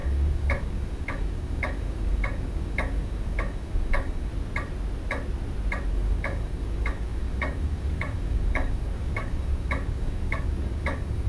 front room ambience ... recorded with olympus ls 14 integral mics ... a pendulum wall clock ticks on ... the heartbeat and background to family life over many years ... dad passed away with a covid related illness in dec 2020 ... he was 96 ... registered blind and had vascular dementia ... no sadness ... he loved and was loved in return ... heres to babs and jack ... bless you folks ... my last visit to the house ...